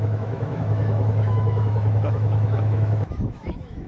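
An amusement ride's machinery runs with a steady low hum, with faint voices over it. It cuts off abruptly about three seconds in, giving way to outdoor crowd chatter.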